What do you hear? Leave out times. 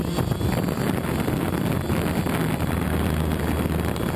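DJI Phantom quadcopter's motors and propellers running loud and steady during lift-off and climb, heard through its on-board camera along with propeller wash on the microphone.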